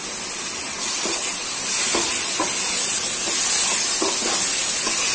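Chopped tomatoes sizzling in hot oil and masala paste in a non-stick pan, stirred and scraped with a wooden spatula in short strokes. The sizzle swells a little after about a second as the tomatoes are worked into the paste to fry down.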